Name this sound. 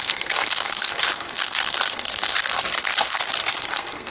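card wrapper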